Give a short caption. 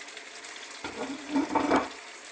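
Fried chicken pieces going into a wok of hot curry gravy and being stirred with a wooden spoon: the gravy sizzles and the spoon clicks and scrapes against the wok.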